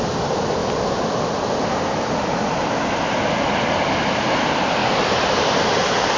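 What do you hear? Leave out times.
Pacific surf breaking and washing up a flat sandy beach: a steady rush of white water.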